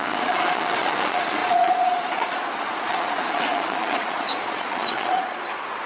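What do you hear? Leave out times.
Tram running on street track, its wheels squealing on the curves in short stretches at a steady pitch, over the rumble and clatter of the wheels on the rails.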